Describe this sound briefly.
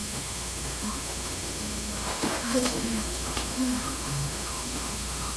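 Steady hiss of a dental suction tip drawing air and saliva from the mouth during a tooth extraction.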